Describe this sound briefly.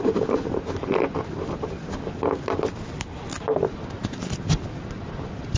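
Kitchen knife cutting into a tomato on a plastic cutting board: scattered soft clicks and scrapes.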